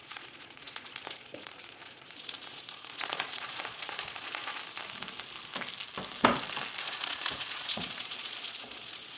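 Floured cod fillet sizzling in hot oil and butter in a frying pan, with scattered crackles and spits. The sizzle grows louder about two and a half seconds in, and there is a sharper pop about six and a half seconds in.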